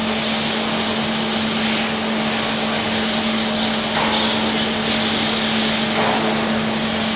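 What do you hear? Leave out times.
SMW traction elevator car travelling in its shaft, heard from inside the car.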